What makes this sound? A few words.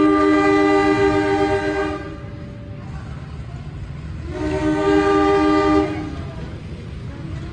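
train horn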